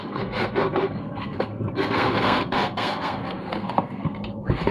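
Hands handling and turning a cardboard shipping box close to the microphone: a run of short rubs and scrapes of cardboard.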